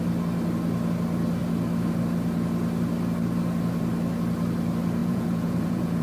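A steady low hum with constant hiss, unchanging throughout.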